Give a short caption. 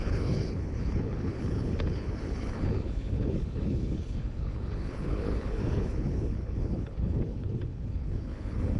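Heavy wind rumbling and buffeting on the microphone.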